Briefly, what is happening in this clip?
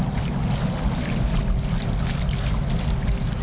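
Water rushing and splashing along a catamaran's hulls as it moves, over a steady low rumble.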